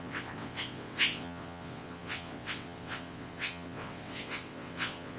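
Chewing with wet mouth clicks and lip smacks, about two or three a second, from someone eating cooked duck meat.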